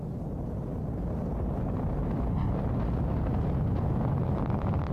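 Ariane 5 ECA rocket in ascent: deep, steady rumble of its Vulcain main engine and two solid rocket boosters, heard from the ground and swelling slightly in the first couple of seconds, with crackling from the exhaust starting near the end.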